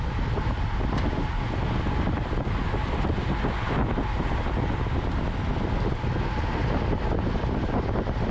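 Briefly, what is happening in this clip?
Steady wind rush buffeting the microphone of a camera riding on a racing bicycle at speed.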